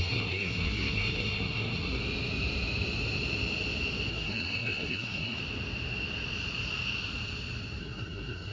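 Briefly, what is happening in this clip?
Twin-engine F-15 Eagle jet fighters idling on the ground.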